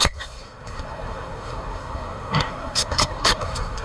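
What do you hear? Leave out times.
Sharp metallic clicks and clinks of climbing hardware (carabiners and a rope pulley) against a steel zipline cable as the climber hauls himself along by hand.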